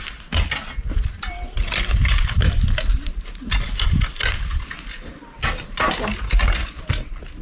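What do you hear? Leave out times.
Pickaxe digging in stony soil: irregular sharp knocks among crunching and scraping of earth and rock.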